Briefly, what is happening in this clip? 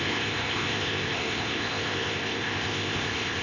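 Indesit IWUC 40851 front-loading washing machine running with a loud, steady hum and rushing noise.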